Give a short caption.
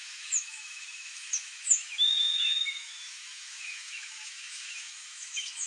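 Wild songbirds calling.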